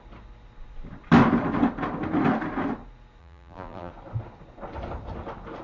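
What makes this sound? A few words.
rocks in bucket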